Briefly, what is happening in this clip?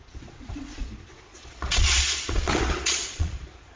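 Spadroon blades clashing in sparring, mixed with thumps of footwork on a sports-hall floor.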